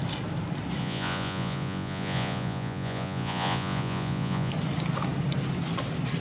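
Outdoor forest ambience: a steady low hum with scattered light clicks and rustles. From about halfway in, a high, short rising sound repeats roughly once a second.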